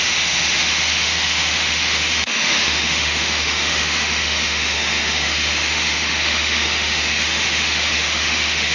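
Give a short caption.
Large band sawmill running and sawing through a trembesi (rain tree) log: a loud, steady hiss of the blade in the wood over the machine's hum.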